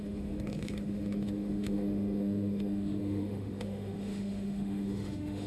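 A steady low hum from an engine or motor running at a constant speed, with a few faint clicks.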